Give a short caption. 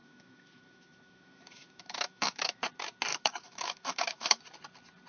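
Scissors cutting a strip from a thin frosted plastic diffuser sheet taken from an LCD TV.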